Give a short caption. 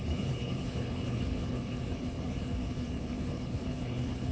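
Embraer ERJ-145's rear-mounted Rolls-Royce AE 3007 turbofan engines heard from inside the cabin, spooling up for the takeoff roll.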